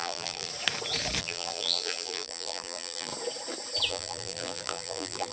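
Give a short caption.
Outdoor ambience of insects droning steadily at a high pitch, with three short falling bird chirps scattered through it and a few faint ticks.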